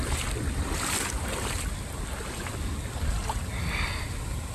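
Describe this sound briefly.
Heavy rain falling steadily on floodwater, with wind rumbling on the microphone.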